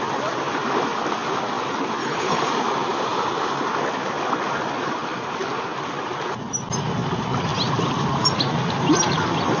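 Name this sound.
bird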